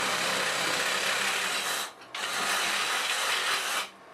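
Cordless reciprocating saw (sawzall) cutting through the old wooden axe handle to trim it flush with the axe head. It cuts in two runs with a brief pause about 2 s in, then stops about 4 s in.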